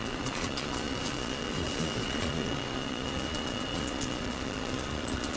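Steady hum of room noise in a seminar room, with a constant low tone and a faint high whine, typical of a projector fan or air conditioning. A few faint light clicks come through.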